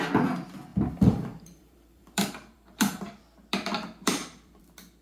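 A hand wrench and metal gun parts clicking and knocking as frame nuts are tightened. A scuff and two low knocks come about a second in, then about six sharp metallic clicks, irregularly spaced.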